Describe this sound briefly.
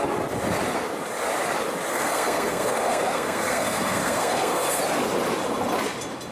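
A train's air horn sounds a chord in several long blasts as it approaches. The horn stops and the train passes close by.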